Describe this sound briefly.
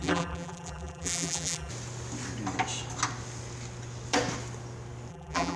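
Scattered metallic clinks and knocks of a hand tool working on the exhaust mounting of a side-by-side, about half a dozen separate strikes, over a steady low hum.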